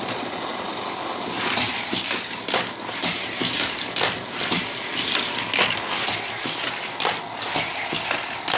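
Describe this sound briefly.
Battery-powered booster of a Hot Wheels Power Shift Raceway toy track running with a steady high whine.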